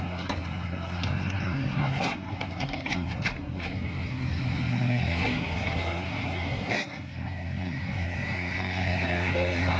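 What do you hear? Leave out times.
A steady low mechanical hum, like an idling engine, runs throughout under many short, irregular sharp clicks and crackles from electrofishing in a flooded, muddy rice paddy.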